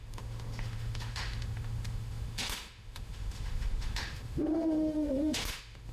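Airsoft shots cracking into an LCD computer monitor's screen: scattered pops and sharp hits, two loud ones about a third of the way in and near the end, cracking the panel. A pitched whine lasting about a second comes just before the last loud hit.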